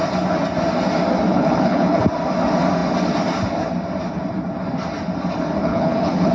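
Film soundtrack played from a screen: the steady rumbling drone and hum of the alien spaceship hovering overhead. A single short click about two seconds in.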